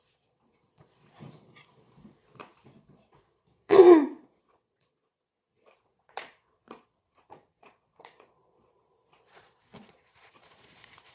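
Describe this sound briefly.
Small clicks and knocks of cutlery and a plate on a table as a meal is begun.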